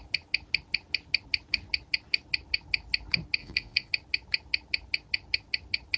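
Even ticking of an FE 233-69 mechanical watch movement on a timegrapher, five ticks a second at 18,000 beats per hour, as the watch is measured in the crown-up position.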